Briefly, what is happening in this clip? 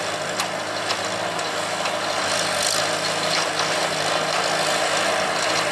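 Farmall tractor engine running steadily while pulling a side-delivery hay rake, with rattling from the rake.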